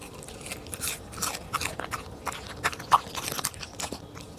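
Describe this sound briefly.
A corgi biting and chewing raw food: irregular, wet chewing with crunching.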